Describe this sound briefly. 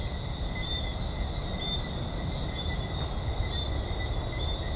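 Chorus of Jamaican treefrogs.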